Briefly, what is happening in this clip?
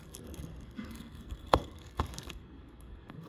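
Plastic packing tape and polythene wrap on a cardboard box being torn open, a crinkling, tearing rustle broken by several sharp clicks and snaps.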